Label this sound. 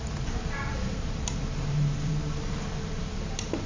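computer click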